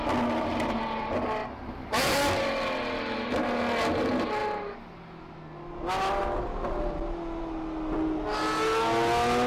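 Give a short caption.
Ferrari engines on Kline Innovation exhausts, the F12's V12 and the 458 Spider's V8, revving and accelerating, rising and falling in pitch with several sharp exhaust cracks.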